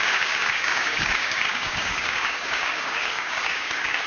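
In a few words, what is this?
audience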